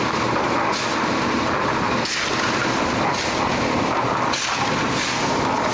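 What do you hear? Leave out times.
Concrete mixer engine running steadily while a roof slab is being poured, with a few faint knocks.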